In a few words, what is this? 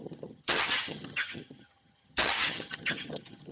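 rifle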